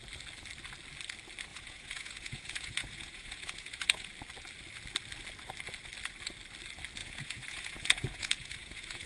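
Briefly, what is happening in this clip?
Underwater ambience picked up through a camera housing.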